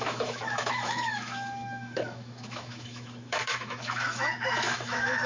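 A rooster crows twice, each crow about two seconds long, with a short clatter of dishes between them.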